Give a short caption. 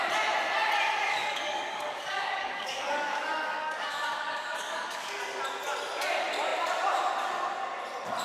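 Live basketball game sound in an indoor gym: a basketball bouncing on the court floor, with players' voices calling out throughout.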